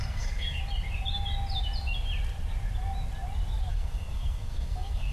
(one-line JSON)
{"title": "Berlin, Buch, Mittelbruch / Torfstich - wetland, nature reserve", "date": "2020-06-18 21:00:00", "description": "21:00 Berlin, Buch, Mittelbruch / Torfstich 1", "latitude": "52.65", "longitude": "13.50", "altitude": "55", "timezone": "Europe/Berlin"}